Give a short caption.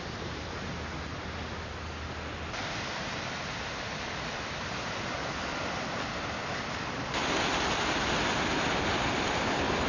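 Steady rushing noise of wind and breaking surf, with no clear separate events.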